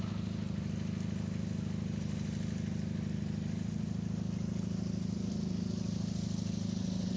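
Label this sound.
rumble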